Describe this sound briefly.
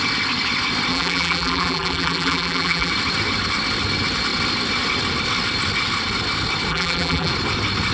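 80cc two-stroke motorized-bicycle engine running steadily while the bike is ridden.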